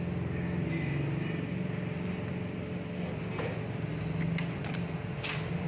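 A steady low mechanical hum. In the second half come a few light clicks and taps from the plastic housing of a photocopier developer unit being handled, the sharpest a little past the middle.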